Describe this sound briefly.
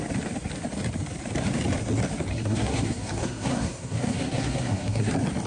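A sled sliding fast down a snow trail: a steady, rough scraping rumble of the sled over packed snow.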